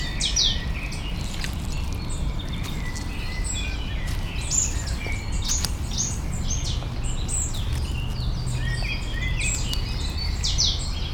Mariborski otok, river Drava, tiny sand bay under old trees - tree branches descend, touching water surface
just after rain has stopped, slow walk